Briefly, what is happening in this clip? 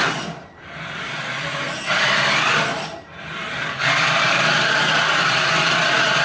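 Radio-controlled toy police car driving across a wooden floor: its small electric drive motor and gears whir, with tyres rolling on the boards. It moves in short runs with two brief stops.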